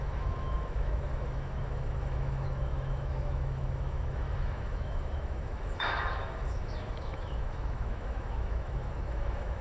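Steady low outdoor rumble, with a short pitched call about five and a half seconds in and a sharp click near the end.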